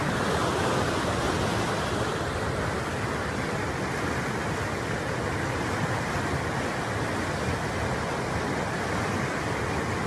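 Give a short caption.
Muddy flash-flood water rushing steadily, a continuous noise of fast-moving water.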